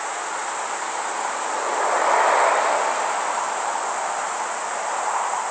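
Steady high-pitched chorus of insects. A soft rushing noise swells briefly beneath it about two seconds in.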